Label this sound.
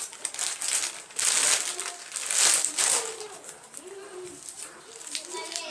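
gum wrapper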